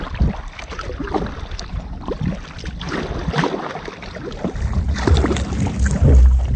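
Kayak paddle strokes splashing and dripping in choppy bay water. From about four and a half seconds in, wind buffets the microphone as a louder low rumble.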